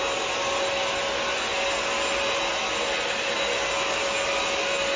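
Bissell CrossWave wet-dry floor cleaner running steadily: an even motor whine with a high whistle over a rush of air.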